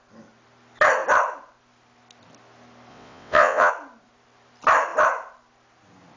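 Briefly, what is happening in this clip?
A dog barking.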